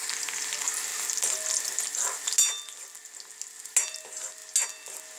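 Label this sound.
frying onions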